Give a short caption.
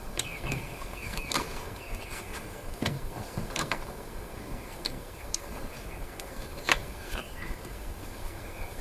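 Scattered light clicks and knocks of blue plastic compression fittings being handled and screwed onto black plastic water pipe, with faint bird chirps now and then.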